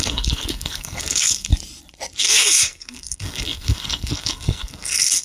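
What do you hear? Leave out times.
Close-miked eating of Daebak Ghost Pepper instant noodles.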